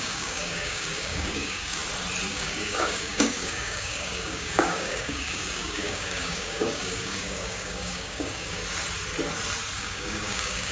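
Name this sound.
spatula stirring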